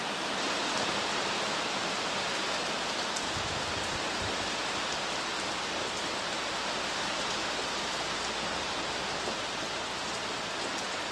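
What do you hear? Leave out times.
Steady rain falling, an even hiss of many drops.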